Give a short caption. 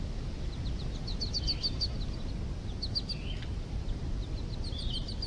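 Wild songbirds singing over a steady low background hiss.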